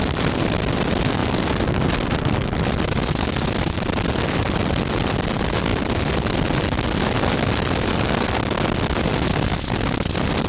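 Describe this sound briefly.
Wind rushing over a helmet-mounted camera's microphone, mixed with the 645 cc V-twin engine of a 2019 Suzuki V-Strom 650 running steadily at road speed.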